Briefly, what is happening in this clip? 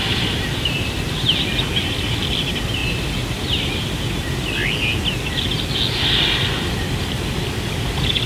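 Birds chirping and calling off and on, in short high notes, over a steady low rumble of outdoor background noise.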